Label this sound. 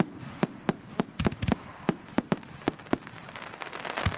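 fireworks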